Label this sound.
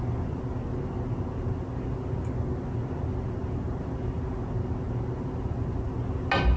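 pool balls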